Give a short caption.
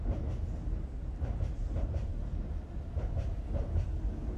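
Trains on the JR Chūō Line running past.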